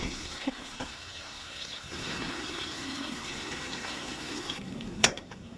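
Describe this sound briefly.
Pork steaks and garlic sizzling in hot oil in a frying pan.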